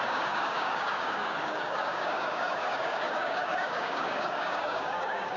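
Studio audience laughing together in one long, steady wave, which dies away near the end.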